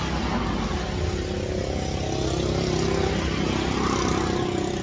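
A motor vehicle engine running, with a steady hum that swells toward the middle and eases near the end.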